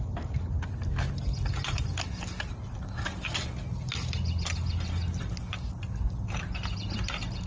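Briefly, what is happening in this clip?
Irregular sharp clicks and clinks of shellfish shells and metal tongs knocking against a wire grill basket as the shells are set out over charcoal.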